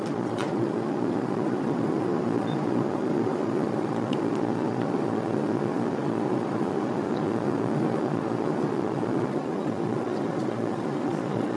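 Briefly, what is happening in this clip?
Steady roar of an airliner cabin in flight, an even rumbling hiss with no change in level. A few faint clicks of cutlery or crockery stand out here and there.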